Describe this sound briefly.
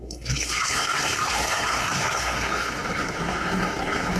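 Strained garlic spray being poured from a pot through a stainless steel funnel into a plastic pump sprayer tank.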